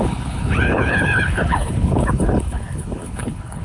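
A woman's high-pitched laughter: a wavering squeal about a second in, then shorter bursts of laughing, over a steady low rumble.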